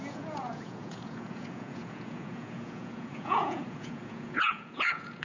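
Small dog barking during play: one bark about three and a half seconds in, then two loud, sharp barks half a second apart near the end.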